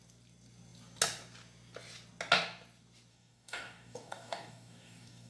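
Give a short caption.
Kitchen knife cutting up a raw chicken on a wooden cutting board.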